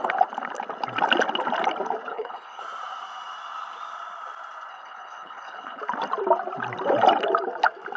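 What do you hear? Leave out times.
Scuba diver's exhaled breaths bubbling out of the regulator underwater.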